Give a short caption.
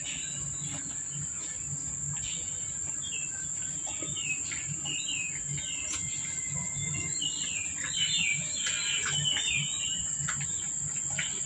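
Songbirds chirping, with several bursts of fast repeated notes.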